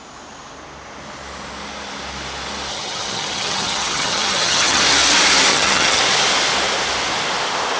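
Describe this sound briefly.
A car overtaking on the road.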